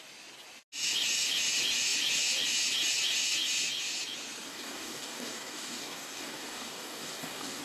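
Insect call, a loud high-pitched pulsing at about three pulses a second, starting sharply about a second in and stopping at about four seconds. After it comes a steady, softer outdoor background hiss.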